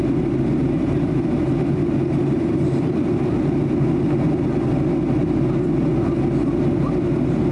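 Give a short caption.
Steady cabin drone of a Boeing 737-800 in flight, heard from inside the passenger cabin: its CFM56-7B24 jet engines and the rush of air make an even, low rumble that does not change.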